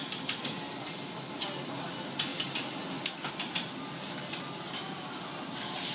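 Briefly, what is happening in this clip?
Metal spatulas and a steel dome clinking and tapping on a steel teppanyaki griddle in quick runs of sharp clicks, over a steady kitchen hiss.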